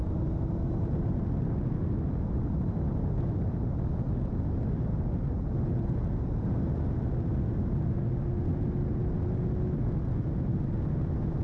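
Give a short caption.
Racing motorcycle engine running hard at track speed.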